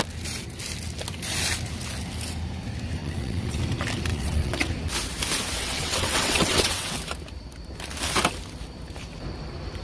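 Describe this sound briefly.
Plastic bags and bubble-wrap packaging rustling and crinkling as hands rummage through trash.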